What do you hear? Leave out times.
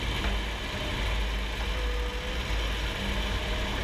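Loud steady rumble of road and running gear heard from under the front axle of a moving vehicle.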